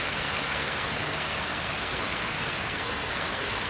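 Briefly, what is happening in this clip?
Steady recorded rain ambience: an even hiss of rainfall, unchanging in level.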